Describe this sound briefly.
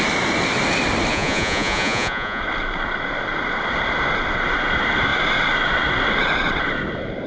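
Whitewater river rapids rushing steadily, with wind buffeting the microphone.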